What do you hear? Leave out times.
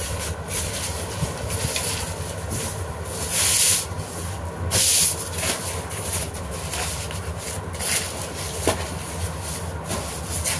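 Paper rustling and crinkling as sheets are handled and folded by hand.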